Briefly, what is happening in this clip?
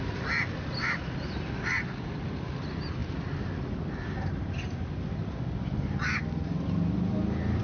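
Roadside outdoor ambience with a steady low traffic rumble and a few short, sharp calls.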